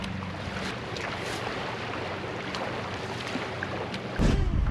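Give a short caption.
Small waves lapping on a sandy shore, with a steady low hum underneath.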